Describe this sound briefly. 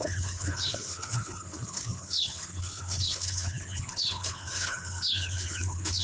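Soft wet red dirt chunks crumbling in a basin of water as hands squeeze them.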